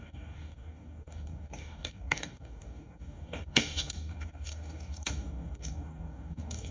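Hand-stitching leather: light clicks and rustles as needles and thread are worked through the leather, with a sharp snip from thread snips cutting the thread about three and a half seconds in. A low steady hum runs underneath.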